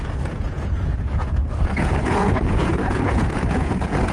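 Latex balloons rubbing and creaking against each other as a twisted red balloon is pulled tight around a balloon sculpture, with a few sharper scrapes between about two and four seconds in, over a steady low rumble.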